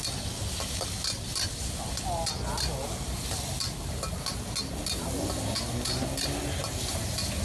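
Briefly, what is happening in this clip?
A metal spatula scraping and clacking quickly against a wok as rice sizzles over a gas flame.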